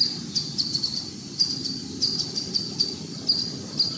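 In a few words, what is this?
cricket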